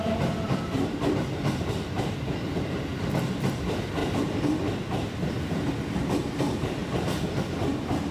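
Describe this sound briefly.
JR Central 373 series electric train's inverter-driven traction motors whining.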